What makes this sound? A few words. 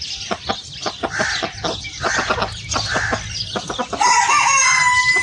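rooster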